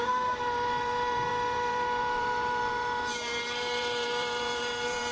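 Voto 21V cordless planer with a brushless motor spinning up with a rising whine that settles into a steady high whine within about a second. About three seconds in, a harsher hissing noise joins as the blades start cutting into an oak board.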